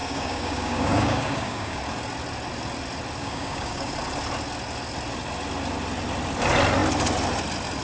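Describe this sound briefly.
Kirovets K-700 tractor's V8 diesel engine running steadily.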